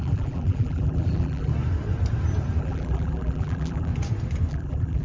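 Busy street ambience: a steady rumble of passing motor traffic, with a few short clicks about two seconds in and again about four seconds in.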